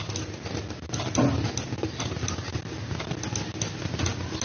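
Ballpoint pen writing on notebook paper: faint scratching with scattered light taps as symbols are written.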